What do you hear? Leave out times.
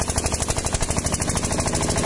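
Prakash 6 kVA welding generator's 14 HP diesel engine running steadily at 1500 RPM with a fast, even knocking beat.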